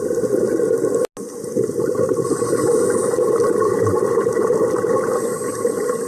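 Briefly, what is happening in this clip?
Underwater ambient noise picked up by the camera in its housing: a steady, muffled low rush of water.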